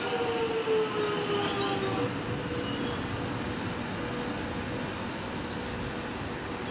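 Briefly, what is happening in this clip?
X'trapolis electric train braking into a station.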